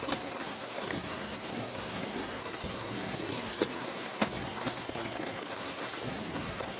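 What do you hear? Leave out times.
Mascletà fireworks barrage: a dense, continuous crackle of firecrackers and aerial fireworks.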